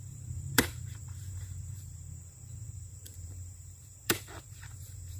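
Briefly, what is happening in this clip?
Three sharp chopping strikes of a long-handled blade into the stalk of an oil palm fruit bunch, trimming the stalk to a V.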